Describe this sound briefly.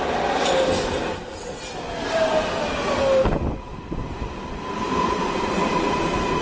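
MARTA rapid-transit train pulling into the station, its motor whine falling in pitch as it brakes.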